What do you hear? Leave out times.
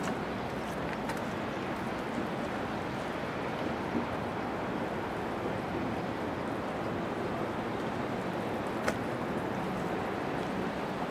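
Steady outdoor ambience: an even rushing noise, with a few faint isolated clicks.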